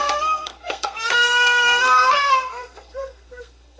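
A young child crying in two long, high wails, the second ending about halfway through, with light clicks of a glass stirring rod against a cup.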